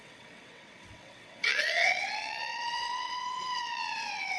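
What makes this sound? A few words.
siren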